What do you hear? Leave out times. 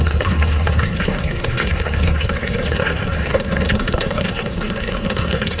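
Steady bubbling and trickling of aerated aquarium water in goldfish tanks, with a low steady hum underneath.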